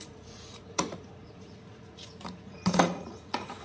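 A few sharp knocks and clicks of a marker, a tape measure and a wooden handle being handled on a wooden table: one about a second in, the loudest cluster about three seconds in, then another shortly after.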